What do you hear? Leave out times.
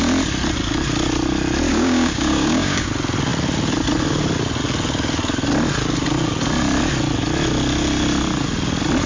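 Dirt bike engine running continuously on an enduro ride, its pitch rising and falling as the throttle opens and closes.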